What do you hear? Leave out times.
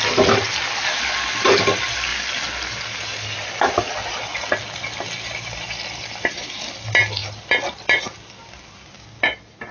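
Hot ghee-and-spice tempering sizzling faintly in a pan.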